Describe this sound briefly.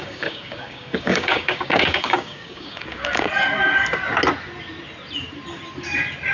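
Yamaha F1ZR's two-stroke single-cylinder engine idling steadily as it is warmed up.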